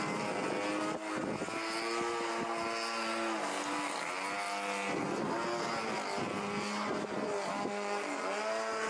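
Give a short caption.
A CRRC 26cc single-cylinder two-stroke gas engine driving the propeller of a Katana 63-inch RC aerobatic airplane in flight, its pitch rising and falling again and again as the plane manoeuvres.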